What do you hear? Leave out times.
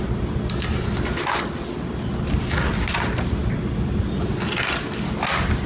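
Glossy catalog pages being turned by hand.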